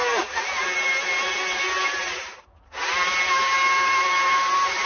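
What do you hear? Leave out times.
Handheld electric carving power tool running and cutting into Western red cedar, its high motor whine sagging and wavering in pitch as it bites in under load.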